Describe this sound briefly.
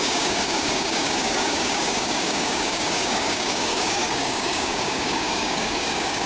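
Dhuandhar waterfall on the Narmada River: heavy water plunging over rock, rushing steadily.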